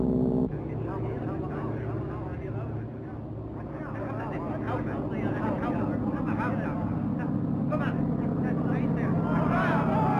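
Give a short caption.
Biplane aircraft engines droning steadily at one unchanging pitch.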